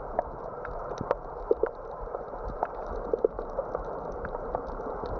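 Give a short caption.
Underwater ambience picked up by a camera over a rocky reef: a steady, muffled hiss with scattered sharp clicks and crackles throughout.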